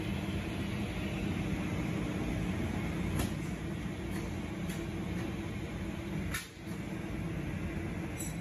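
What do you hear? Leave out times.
Brandt KD 67 C edgebander running: a steady machine hum.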